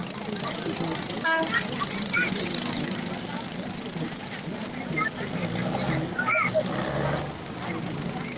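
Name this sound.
boat horn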